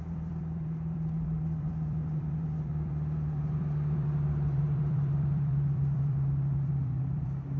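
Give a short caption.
2004 Ford Mustang GT's 4.6-litre V8 heard from inside the cabin while driving: a steady low exhaust drone.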